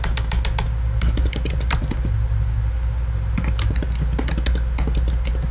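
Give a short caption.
Typing on a computer keyboard.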